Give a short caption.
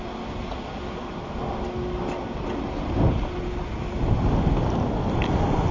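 Wind rushing over an action camera's microphone together with mountain bike tyres rolling over loose gravel and dirt on a descent.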